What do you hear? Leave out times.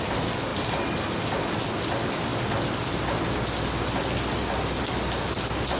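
Steady rain falling on roofs, palm fronds and a paved street, an even hiss with a couple of sharper drop clicks.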